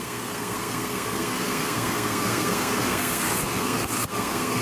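CNC milling machine boring a 1-inch hole in a chromoly crank-arm blank under flood coolant: steady spindle and cutting noise with a held tone. It builds slightly over the first couple of seconds and briefly dips with a click about four seconds in.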